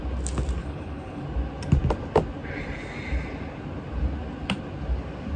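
Scattered light clicks and knocks from a shotgun and small bluing tools being handled on a work table, most of them bunched around two seconds in, over a low steady hum.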